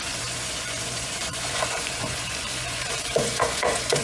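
Butter sizzling faintly in a nonstick pan as pav buns toast in it. A little over three seconds in, a wooden spoon knocks against the pan about five times in quick succession as it stirs the thick masala.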